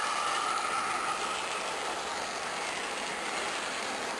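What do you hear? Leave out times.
OO gauge model train running along the track, wheels rolling on the rails, with the Hornby Class 60 locomotive's diesel engine sound played by its ESU LokSound decoder through a small speaker.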